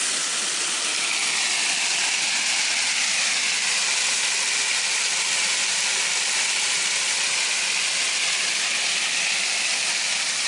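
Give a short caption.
Hailstorm.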